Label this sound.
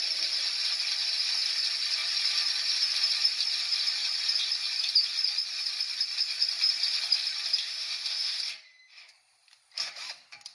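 drill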